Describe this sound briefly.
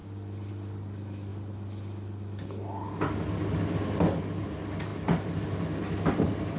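Indesit IDC8T3 condenser tumble dryer running: a steady motor hum.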